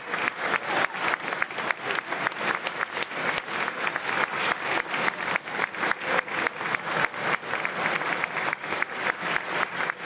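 A large audience of students clapping, steady dense applause with individual sharp claps standing out.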